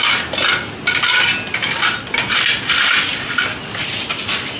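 Metal hand tool scraping and clinking against broken ceramic tiles and concrete rubble as it clears them out of a tomb niche, in irregular strokes that thin out near the end.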